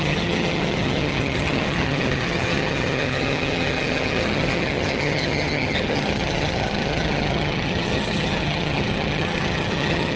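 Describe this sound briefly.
Go-kart engine running at full load on a lap, its pitch rising and falling over and over as the kart accelerates out of corners and slows into them.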